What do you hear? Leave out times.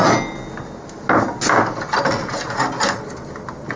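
Clicks, knocks and light metallic clatter of the sheet-metal cover and plug-in port boards of a Bay Networks 28115/ADV switch being handled and pulled out of the chassis.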